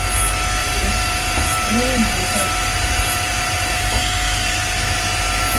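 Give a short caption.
Jeweller's rotary handpiece running with a steady high whine while its burr works the surface of a gold bracelet, with light scraping as the bit touches the metal.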